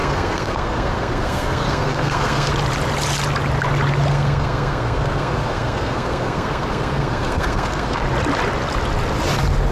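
Shallow creek current rushing steadily over a shale riffle, with a low steady hum under it that drops out about halfway and comes back near the end, and a few short knocks near the end.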